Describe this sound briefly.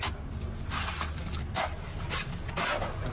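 Irregular sharp knocks and scraping over a low, steady machine hum, typical of work in a concrete pipe factory.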